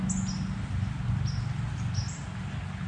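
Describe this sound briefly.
Small songbirds chirping and calling, many short high chirps with a few brief trills, over a steady low rumble.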